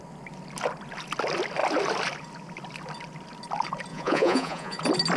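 Water splashing and sloshing as a landing net is dipped into the river to release a small channel catfish. It comes in two bursts, about a second in and again about four seconds in.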